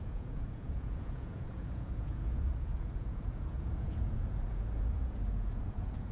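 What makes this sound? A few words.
road traffic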